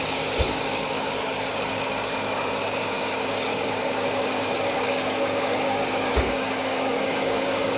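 Small motor and gears of a miniature model farm machine running steadily, with a fast rattling of the mechanism from about one to six seconds in and two short low thumps.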